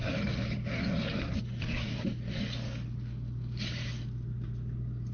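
Scrubbing inside a garbage disposal's drain opening: repeated rubbing, scraping strokes, closer together in the first few seconds and then easing off. A steady low hum runs underneath.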